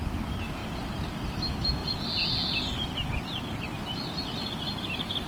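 Small birds chirping and calling, with one longer, louder note about two seconds in, over a steady low rumble.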